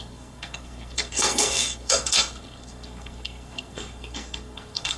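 A mouthful of ramen noodles slurped, then metal utensils striking a steel pan twice in quick succession, sharp and loud, about two seconds in, followed by a few lighter taps.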